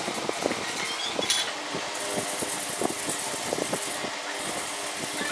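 Hand sanding of a Royal Enfield Bullet's rusty steel exhaust silencer with sandpaper: a run of short scraping strokes over a steady hiss.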